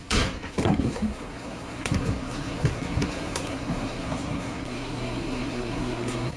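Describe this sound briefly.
Sharp household knocks and clatter, with a door being handled.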